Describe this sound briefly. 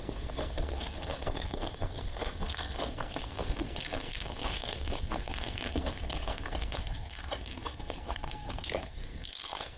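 Close-miked eating sounds: fingers squishing and mixing rice with mashed-potato bharta, and wet chewing and biting of big handfuls, with dense small clicks and smacks throughout.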